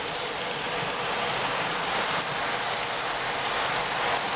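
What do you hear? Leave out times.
O gauge Lionel model train running steadily around the layout track, a continuous whirring rumble of metal wheels on rail and the electric motor.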